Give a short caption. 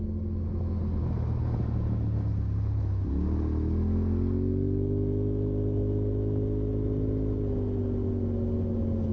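Polaris RZR side-by-side's engine running under way.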